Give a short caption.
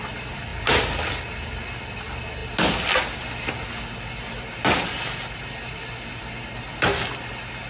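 A blade chopping into a felled banana stalk.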